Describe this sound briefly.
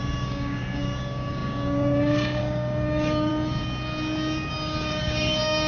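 Motor of a scratchbuilt RC F-18 model plane in flight: a steady whine with a stack of overtones, its pitch shifting slightly as the throttle and the plane's distance change.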